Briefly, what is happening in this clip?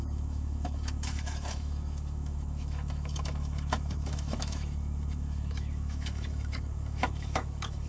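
Scattered scrapes and clicks of hands working plastic and metal parts in a BMW 3 Series front wheel well, sliding the headlight ballast forward to reach its connector clips, over a steady low hum.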